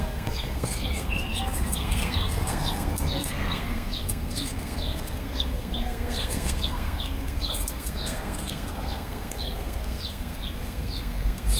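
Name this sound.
bird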